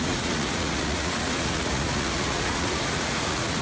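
Steady rush of water cascading over rocks into a pool.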